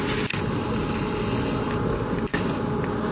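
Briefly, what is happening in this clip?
Steady outdoor street background noise with a low rumble.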